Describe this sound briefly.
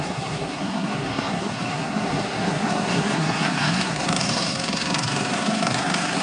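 Go-kart engines running steadily under way, heard from inside a moving kart: a constant small-engine drone that holds nearly the same pitch throughout.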